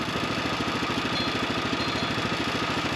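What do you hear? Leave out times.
Kohler engine on a Norwood portable sawmill running steadily after being started in the cold, with an even firing pulse.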